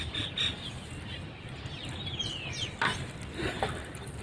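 Open-field ambience: an insect's pulsing high chirp at first, a few short falling bird calls near the middle, and one sharp click about three seconds in.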